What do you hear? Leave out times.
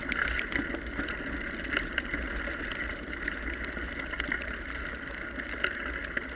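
Titus El Guapo mountain bike descending a gravel road fast, heard from a GoPro mounted on its handlebar: a steady rumble and hiss of the tyres on loose gravel, with constant small clattering knocks from the bike and mount over the bumps.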